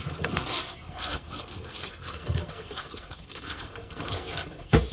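Rustling and crackling of cross-stitch charts in clear plastic bags and of the cardboard shipping box as they are handled and sorted, with two louder knocks a little past four and a half seconds in.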